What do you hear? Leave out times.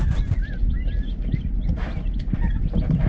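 Young tuxedo quail in a brooder peeping over and over in short, high calls, with clicks and rustling as they move about in the wood shavings.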